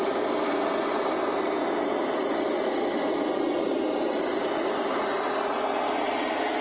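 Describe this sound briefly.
Loud steady static hiss from the speaker of a 1977 Zenith Chromacolor II portable colour TV tuned to no station, starting abruptly as the set comes on, with a low hum underneath.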